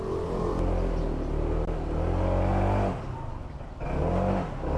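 Honda ADV160 scooter's single-cylinder engine running and revving in throttle blips: the pitch climbs about two and a half seconds in, drops off near three seconds, and surges and falls again about four seconds in.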